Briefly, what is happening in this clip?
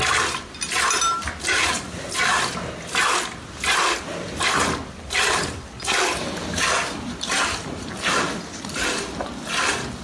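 Hand-milking a Jersey cow with a pinch-and-slide stroke.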